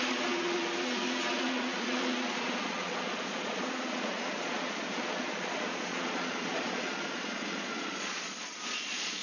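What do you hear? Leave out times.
Steady, loud factory machinery noise, a constant hiss and hum.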